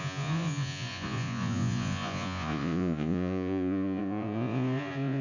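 Rally car engine revving hard as the car slides off the stage across a dry grass field, with the rush of tyres throwing up dirt. The engine note rises and falls, then climbs and holds high from about halfway through.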